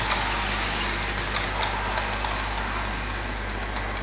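OO gauge model Class 170 diesel unit running into the station: a steady rolling whir with sharp clicks of wheels over rail joints, the clicks thinning out and the sound easing as it slows.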